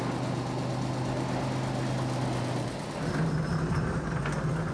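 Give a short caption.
Truck engine idling with a steady hum.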